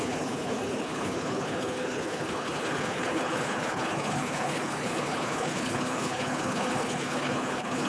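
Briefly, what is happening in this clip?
Military water tanker truck's engine running steadily to drive its pump, with the constant hiss of water jetting from the overhead spray nozzle.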